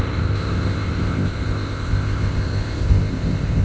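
A motorcycle being ridden at road speed: its engine running steadily under heavy wind noise on the camera microphone.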